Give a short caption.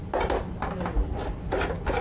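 Screwdriver undoing screws from the plastic underside of a Wertheim PB18 vacuum powerhead: a run of irregular clicks and light scrapes as the bit turns in the screw heads.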